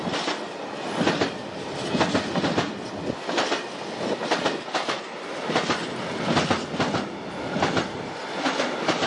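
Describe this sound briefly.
Empty freight flat wagons rolling past, their wheels clacking over the rail joints in quick groups of beats.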